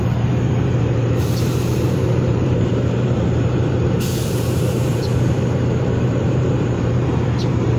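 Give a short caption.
Steady low rumble of motor vehicles.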